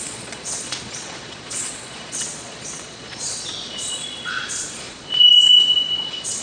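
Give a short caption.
Male three-wattled bellbird calling.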